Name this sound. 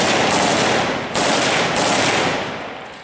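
gunfire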